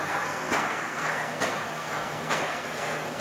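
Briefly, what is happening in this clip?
Duplex paper roll-to-sheet cutting machine running.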